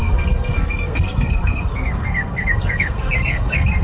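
A small bird calling in a quick run of short, high chirps that come faster in the second half, over a steady low rumble.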